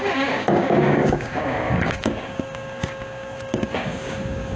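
Handling noise from a hand fumbling with the recording device right at the microphone: rustling and several sharp knocks and clicks, over a faint steady hum.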